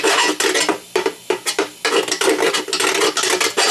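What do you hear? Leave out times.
Small hand file rasping back and forth in a hole in sheet metal, cleaning rust from the edges of an old hole. Quick, steady strokes.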